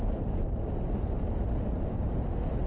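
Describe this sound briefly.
Loud, steady wind rushing over the microphone of a camera moving at downhill speed, over the hiss and scrape of sliding on packed snow.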